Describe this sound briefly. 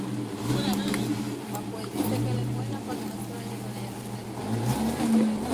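Off-road SUV engine revving up and dropping back in repeated surges as the vehicle crawls slowly over rocks and mud.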